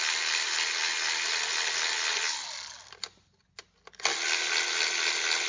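Cordless Milwaukee ratchet running, spinning out the 8 mm ignition-coil bolts. It runs steadily, winds down a little over halfway through, and starts again after about a second's pause.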